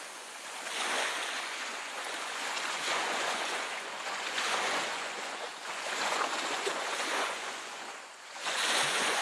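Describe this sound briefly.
Gentle sea waves breaking and washing up the shore.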